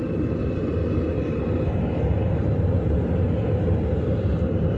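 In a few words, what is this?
propane forge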